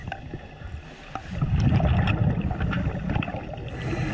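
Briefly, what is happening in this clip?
Scuba diver breathing through a regulator underwater.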